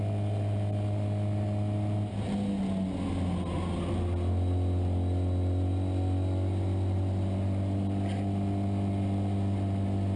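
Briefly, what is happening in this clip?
Citroën 2CV race car's air-cooled flat-twin engine running hard at near-steady high revs, heard from inside the cabin.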